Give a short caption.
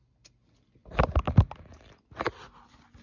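Eating fried chicken close to the microphone: crunching and tearing of the breading and meat, and chewing with sharp wet clicks and smacks.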